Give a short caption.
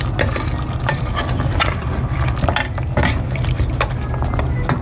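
Wooden spatula stirring cooked bone-in mutton in a stainless steel pot, with irregular knocks and scrapes against the pot, over a steady low hum.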